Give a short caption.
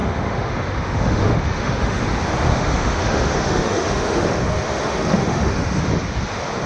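Whitewater rapids rushing and splashing around a paddle raft, with wind buffeting the camera's microphone.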